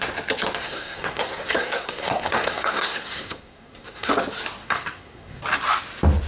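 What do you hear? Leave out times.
Stiff cardstock being handled and folded.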